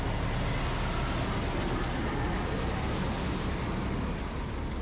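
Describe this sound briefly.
Highway traffic passing close by: a loud, steady low noise of vehicles going past.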